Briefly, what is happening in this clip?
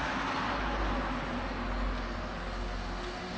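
Motor vehicles passing on a street, their engine hum and tyre noise swelling and fading.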